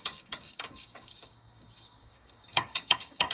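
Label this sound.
ratchet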